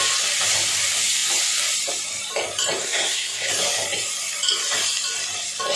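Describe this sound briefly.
Dalda vanaspati sizzling in an aluminium pot with whole spices, while a metal spoon clinks and scrapes against the jar and the pot as more fat is scooped in and stirred.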